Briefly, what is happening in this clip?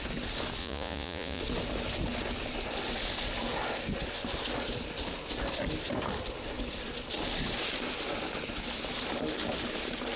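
Mountain bike rolling along a leaf-covered dirt trail: tyres crunching through dry fallen leaves.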